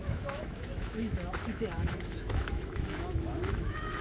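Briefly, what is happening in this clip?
Footsteps on a gravel path, a steady series of short crunches, with indistinct chatter from people close by and a low rumble on the microphone.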